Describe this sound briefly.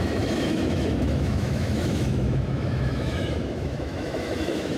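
Double-stack intermodal freight train's well cars rolling steadily past at close range: a loud rumble with the clickety-clack of wheels over rail joints. Squealing from the wheels comes and goes on top.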